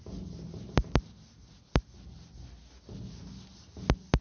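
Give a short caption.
A whiteboard duster rubbing across a whiteboard in repeated wiping strokes, erasing the board.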